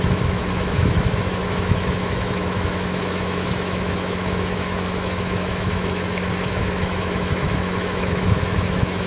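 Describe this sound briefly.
Steady, low mechanical hum like an idling engine.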